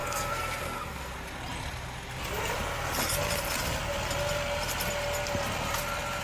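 Tractor diesel engine running steadily under load as a three-disc plough cuts through dry soil and roots, with a wavering whine over the engine and scattered small clicks and scrapes.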